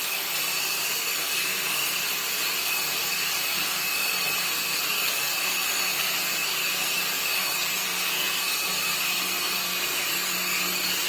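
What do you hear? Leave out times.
Handheld electric core drill running steadily with a high motor whine, its core bit cutting into the sump's concrete wall.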